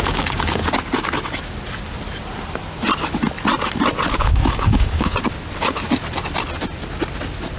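Fixed-blade knife shaving bark off a wooden stick in quick, irregular scraping strokes, with a lull of about two seconds about half a second in.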